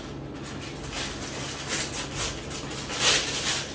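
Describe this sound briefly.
Tissue paper rustling and a cardboard gift box being handled as a garment is unwrapped, in several separate rustles.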